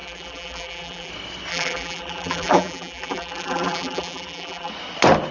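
Night-time crickets keep up a faint steady trill while a few sharp knocks sound, one about two and a half seconds in and a louder pair near the end, with soft rustling in between.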